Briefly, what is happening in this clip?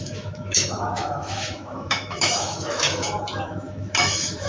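Kitchen dishes and utensils clinking and clattering as they are handled, a string of irregular sharp clicks and knocks over a faint steady hum.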